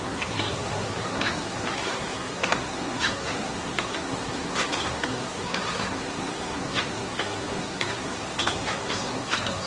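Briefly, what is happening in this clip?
Male Daurian redstart calling faintly.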